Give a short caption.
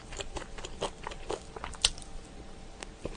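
Close-miked chewing and crunching of mouthfuls of egg fried rice and raw vegetable strips, with many small crackles and occasional clicks of a metal spoon and chopsticks.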